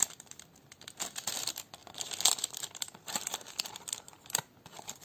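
Thin translucent paper sample envelope crinkling and rustling in the hands, with irregular crackles as fingers pick at its sealed flap to open it.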